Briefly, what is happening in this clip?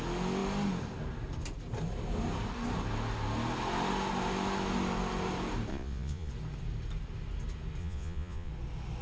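Nissan 240SX drift car's engine heard from inside the cabin, revving up and down several times as the car rolls along.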